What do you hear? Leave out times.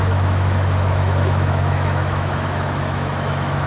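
Fire apparatus engines running at a fire scene, making a loud, steady low drone that stays level throughout.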